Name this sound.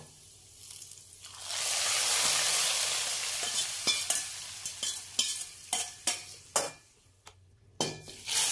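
tempering sizzle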